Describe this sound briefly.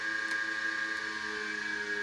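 Electric motor on a soft starter running at full speed with a steady whine.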